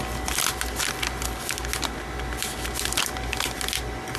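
Plastic wrapper of a protein cookie crinkling as the cookie is handled for a bite: scattered soft crackles and clicks.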